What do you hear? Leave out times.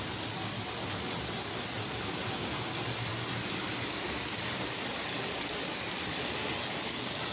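Märklin H0 model trains running on metal M-track: a steady rattle of wheels over the stamped-metal track.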